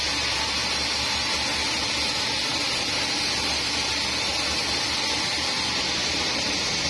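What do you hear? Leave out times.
Band sawmill ripping a teak log: the band saw blade runs steadily through the wood, a loud, even hiss over the hum of the machine.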